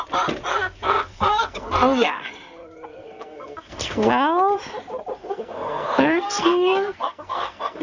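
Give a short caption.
Hens clucking close by.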